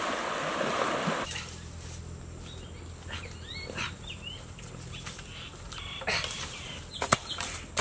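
Muddy river water rushing steadily, cutting off about a second in; then a few bird chirps, followed by footsteps rustling through dry bamboo leaves with a sharp crack near the end.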